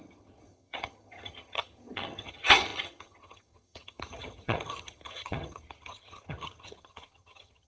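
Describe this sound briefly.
Irregular thuds, knocks and metallic clanks from a steel stock horse trailer as horses are moved in and around it.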